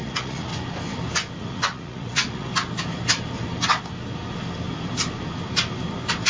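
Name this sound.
trowel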